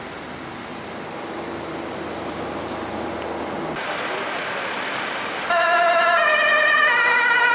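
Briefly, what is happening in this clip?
Road and engine noise from an ambulance driving off.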